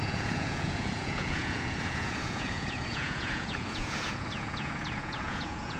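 Steady, even rushing noise of a moving vehicle on the road. From about two and a half seconds in, a run of short chirps falls in pitch, about three a second.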